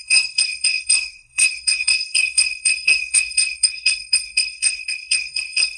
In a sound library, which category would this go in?
Sound effects > Other